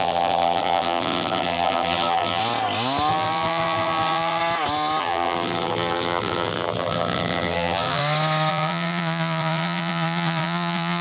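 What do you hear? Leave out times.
Stihl 070 two-stroke chainsaw cutting through fallen tree limbs.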